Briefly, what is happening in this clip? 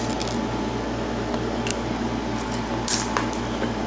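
A few small, sharp metallic clicks and one scrape from a brass lock cylinder, its plug and key being handled and worked apart, over a steady background hum with a fast regular pulse.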